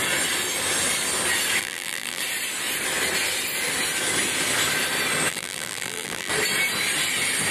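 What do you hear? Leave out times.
Freight cars of a manifest train rolling past at speed: a steady, hissing rush of steel wheels running on the rails, with a few faint clacks.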